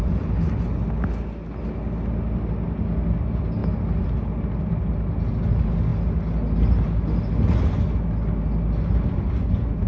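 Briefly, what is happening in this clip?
City route bus under way, heard from inside the passenger cabin.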